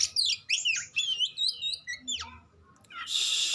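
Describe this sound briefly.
Oriental magpie-robin (kacer) singing in fighting mood: a rapid, almost unbroken stream of varied whistles, trills and chirps.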